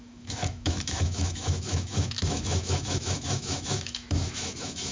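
Hand ink brayer rolled quickly back and forth through printing ink, a rhythmic rubbing at about four strokes a second, with one sharp knock about four seconds in.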